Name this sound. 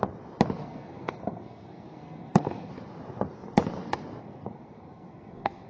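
fireworks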